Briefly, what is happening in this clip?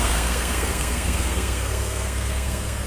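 Diesel container trucks driving past on a road. An engine hum is steady early on.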